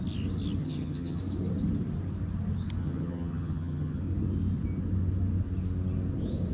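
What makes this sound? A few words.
bird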